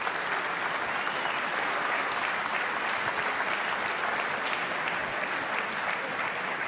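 Arena crowd applauding, a dense, steady clapping.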